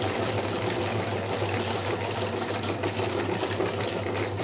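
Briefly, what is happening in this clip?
Electric meat grinder motor running steadily with a strong low hum.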